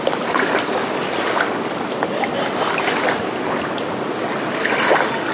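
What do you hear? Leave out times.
Steady riverside ambience of moving water and light wind, with scattered faint clicks.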